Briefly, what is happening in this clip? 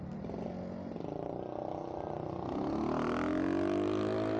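Motorcycle engine revving up: a short loud burst that cuts off sharply.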